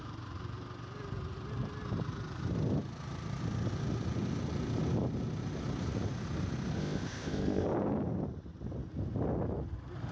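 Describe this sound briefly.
Yamaha R15's single-cylinder engine running as the motorcycle is ridden, with wind buffeting the microphone.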